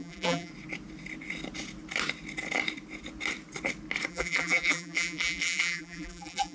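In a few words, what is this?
slime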